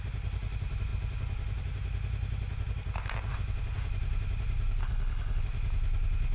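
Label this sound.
UTV engine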